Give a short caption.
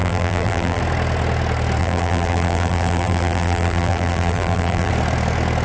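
David Brown 25D tractor's four-cylinder diesel engine running steadily while the tractor drives along the road, heard from the driver's seat close to the upright exhaust stack.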